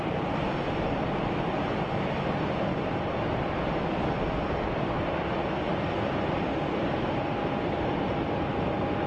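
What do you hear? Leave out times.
Airbus A320-214's CFM56 turbofan engines running at taxi power: a steady jet rumble and hiss.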